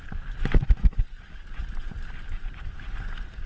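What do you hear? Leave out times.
Mountain bike descending a rough dirt singletrack at race pace: tyres rumbling over the ground.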